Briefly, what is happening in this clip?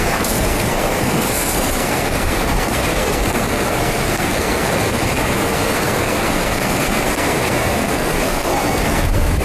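Muddy river in flood after rain, rushing past the bank in a steady, even wash of water noise.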